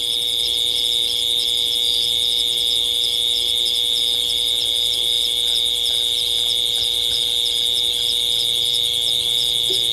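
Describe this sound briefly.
Steady high-pitched chorus of night insects: a continuous trilling with a faster pulsing chirr above it, with a few faint snaps now and then.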